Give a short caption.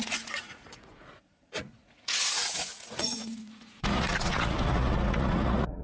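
A car tyre rolling over and crushing small objects: crackling, crunching and cracking as hard candy shells and plastic give way under the wheel.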